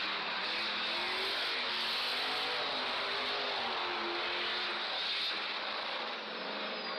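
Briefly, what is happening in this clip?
Chevrolet Silverado pickup doing a smoky burnout donut: its rear tires squeal continuously over the engine, which revs up and down with the throttle.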